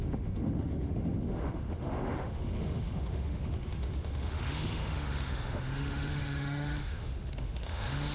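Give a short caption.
Wind buffeting the microphone, a steady low rumble.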